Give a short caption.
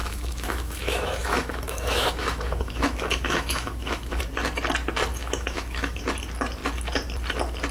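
Close-miked eating sounds of a person biting and chewing crunchy fried food from a skewer: a steady run of small crunches and mouth noises.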